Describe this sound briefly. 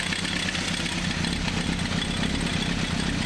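Honda CB1000 Super Four's inline-four engine on FCR carburettors idling steadily while its exhaust is sampled for a gas-analyser check during carburettor tuning.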